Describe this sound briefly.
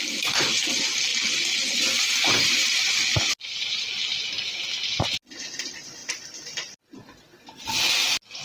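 Hot oil sizzling in a frying pan as spice-coated fish pieces shallow-fry, with scattered sharp pops. The sizzle stops and starts abruptly several times.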